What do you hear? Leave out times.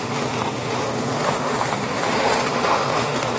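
Fingertips rubbing over crumpled tissue paper: a faint, continuous crinkling and rustling.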